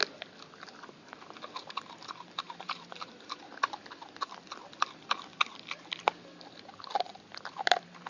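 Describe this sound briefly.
An Appenzeller Mountain Dog × Stabijhoun cross chewing raw meat close up, with irregular bites and sharp crunches.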